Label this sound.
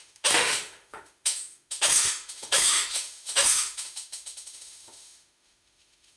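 airsoft gun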